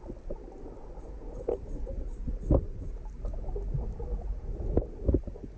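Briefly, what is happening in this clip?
Muffled water sound recorded under the surface by a submerged camera: low rumbling and gurgling of moving seawater, with many small clicks and knocks scattered through it.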